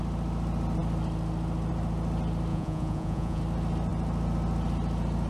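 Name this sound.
car engine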